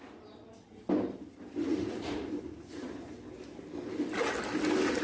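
A sharp knock about a second in. Then, from about four seconds in, water starts pouring from a plastic jug into a large aluminium pot of liquid gram-flour batter.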